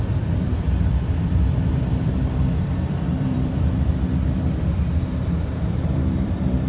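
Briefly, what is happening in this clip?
Twin Pratt & Whitney PT6A turboprop engines of a Beechcraft 1900C running at low power while the aircraft taxis, heard inside the cockpit: a steady propeller drone with several low humming tones.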